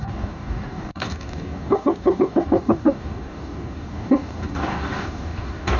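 Rooster clucking: a quick run of about eight short clucks, then a single cluck a second later.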